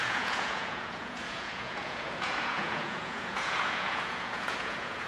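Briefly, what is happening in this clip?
Ice hockey play heard from the stands of an indoor rink: a steady hiss of skates on the ice mixed with crowd noise, with a few sharp clicks of sticks and puck.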